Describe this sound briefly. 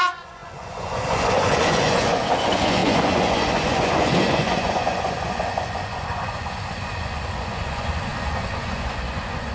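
TFC class 78 diesel-hydraulic railcar passing close with its engine running and wheels clattering over the rail joints.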